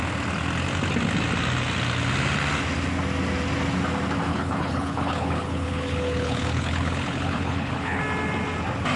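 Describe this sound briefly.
Heavy diesel tractor engine running steadily under load, pulling a loaded trolley through soft sand. The sound shifts slightly a few times where one clip gives way to the next.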